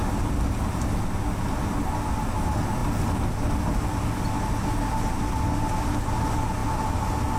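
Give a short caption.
Road noise heard from inside a moving car: a steady low rumble of tyres and engine.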